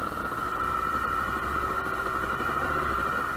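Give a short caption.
Dirt bike engine running as the bike is ridden along a dirt and sand trail, a continuous, fairly even engine note throughout.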